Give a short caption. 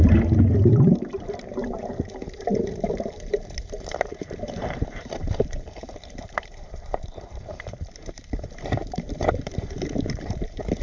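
Water sloshing and gurgling with scattered short knocks, as heard on a diver's camera in the sea.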